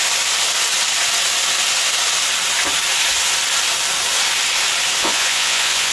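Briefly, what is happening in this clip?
Sliced onion and pork frying in a hot nonstick pan with a steady sizzle while being stirred with a wooden spatula.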